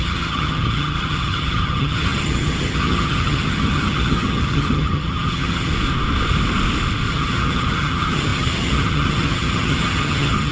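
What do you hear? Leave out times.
Wind buffeting the microphone during a fast descent down a groomed ski run.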